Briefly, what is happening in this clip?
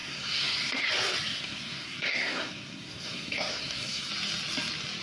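Lotus stems and petals sizzling in a wok as a metal spatula stirs them.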